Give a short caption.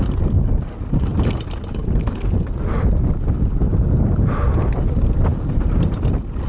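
Mountain bike ridden fast downhill on a dirt trail: a steady rumble of the tyres over the ground with constant rattling and knocks from the bike over bumps and roots.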